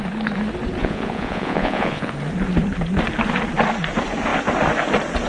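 Mountain bike clattering down a rough dirt singletrack: tyres rumbling over dirt and roots, with many sharp knocks and rattles from the bike as it hits bumps.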